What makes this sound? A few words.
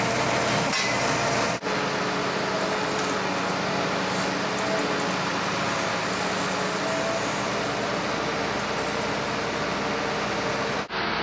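crane engine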